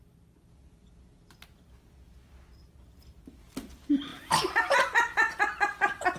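A person laughing hard in quick, even pulses, several a second, starting a little past halfway. A short knock comes just before the laughter.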